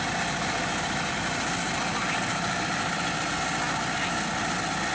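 Engine of a homemade Vietnamese rice combine harvester running steadily at idle, with an even hum and no change in speed.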